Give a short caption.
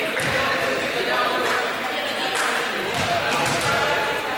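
Balls bouncing and being kicked on a sports hall floor, a scatter of sharp thuds at irregular intervals, over continuous overlapping chatter from a group of people.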